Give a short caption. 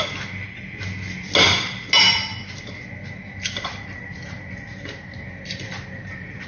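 A fork clinking against a salad bowl as salad is speared and lifted: about six sharp clinks with pauses between, a few ringing briefly.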